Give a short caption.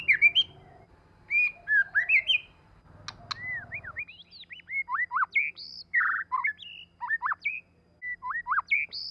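White-rumped shama singing: quick phrases of varied whistled notes, sweeping up and down, broken by short pauses.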